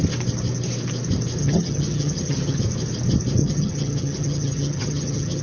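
A steady low motor hum, with a few soft clicks and scrapes of a plastic spoon stirring food in a takeout container.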